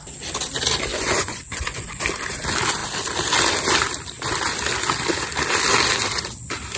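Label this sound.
aluminium foil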